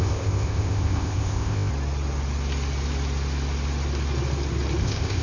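Heavy diesel construction machinery running steadily: a deep, constant engine hum that swells slightly about four and a half seconds in.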